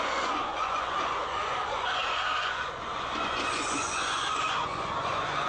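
A flock of hens clucking and calling without a break, with a few louder, higher calls about two and four seconds in.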